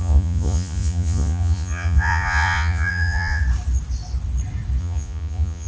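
A rooster crows once, about one and a half seconds in, one call lasting about a second and a half, over a steady low rumble.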